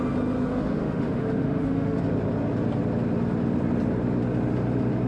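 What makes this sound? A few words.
bus engine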